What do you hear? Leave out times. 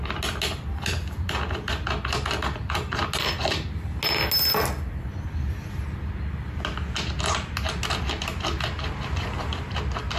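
Light clicks and metallic taps from a Dowelmax doweling jig's aluminium guide block, its toggle clamps and small metal parts being handled and fitted on a hardwood board.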